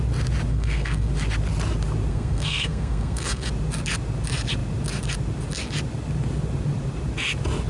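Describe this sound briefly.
Black marker drawing on a small card: faint, short, irregular scratches of the nib as each stroke is inked, over a faint low hum.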